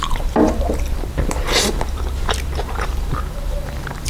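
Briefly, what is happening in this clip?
Close-up mouth sounds of a person biting and chewing pizza: irregular wet chewing with crisp crunches of the baked crust, over a low steady hum.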